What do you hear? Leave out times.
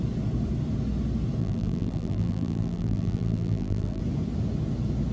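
Steady rumble of a WMATA Breda 2000-series Metrorail car running on the rails, heard from inside the car.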